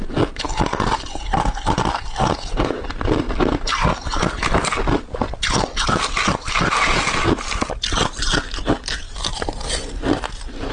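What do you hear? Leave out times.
Crushed ice crunched and chewed between the teeth, close to a clip-on microphone: a dense, continuous run of sharp crackling crunches. A metal spoon scrapes through the ice in a plastic tub between mouthfuls.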